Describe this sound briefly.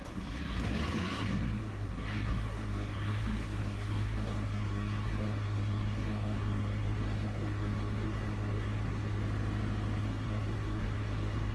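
Perkins diesel engine of a 20 kW generator set starting up.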